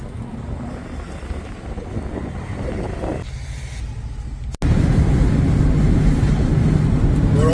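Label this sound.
car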